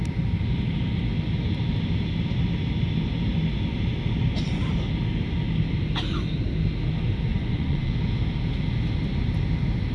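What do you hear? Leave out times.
Steady roar of an airliner's engines and airflow as heard inside the passenger cabin on the approach to landing.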